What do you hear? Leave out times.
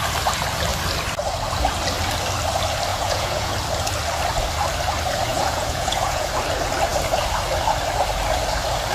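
Shallow woodland brook trickling and babbling over stones, faint and steady.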